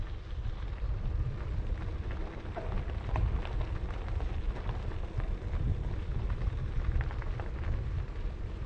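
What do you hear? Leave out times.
Wind buffeting the microphone of a bicycle-mounted camera while riding along a trail, a heavy steady rumble with scattered light crackles from the tyres rolling over the trail surface.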